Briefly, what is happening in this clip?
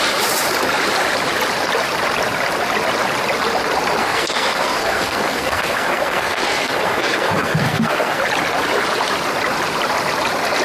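Small forest stream running with a steady babble of flowing water.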